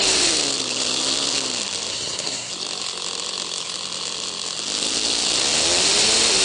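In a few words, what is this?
motorcycle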